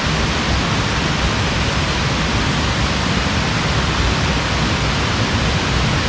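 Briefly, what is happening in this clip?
Steady, even rushing noise at a constant level throughout, with no distinct events.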